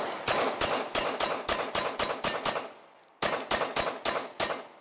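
Glock 17 9mm pistol fired rapidly: a quick string of about ten shots at roughly five a second, a pause of about a second, then another quick string of about seven shots.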